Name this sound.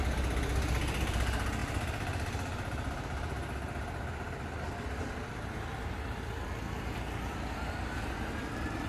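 siren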